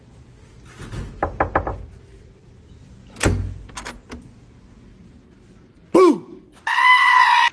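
A quick run of knocks on a wooden door, then a single clunk and a couple of clicks as the door is worked open. Near the end a man gives a short cry and then a loud held yell in a jump scare.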